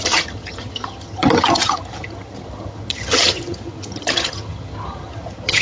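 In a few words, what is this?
water splashing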